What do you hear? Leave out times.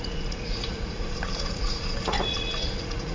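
Whole spices (mustard seeds, cumin, green cardamom and cloves) sizzling and crackling in hot oil in a pot: a tadka being tempered.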